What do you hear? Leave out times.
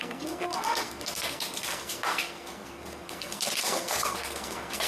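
A Welsh Corgi puppy and a cat in a plastic cone scuffling on a wooden floor: quick irregular clicks and taps of paws and claws on the boards, with a few short noisy bursts.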